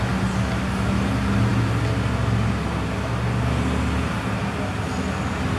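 Steady low rumble with a continuous background hiss, its low hum shifting in strength a couple of times.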